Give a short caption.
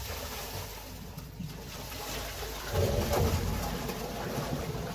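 Waste water from a toilet flush gushing out of the soil pipe into an open drain inspection chamber.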